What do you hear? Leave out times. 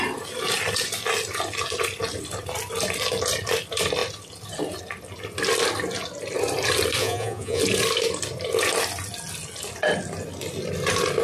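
A spatula stirring thin, watery masala in a pressure cooker: soft, irregular wet slopping and scraping against the pot.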